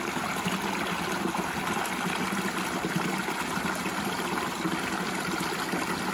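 Creek water running: a steady rush of flowing water.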